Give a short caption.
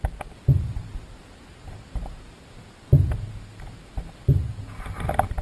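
Muffled, irregular clicks and low knocks picked up by a camera submerged in a fish tank.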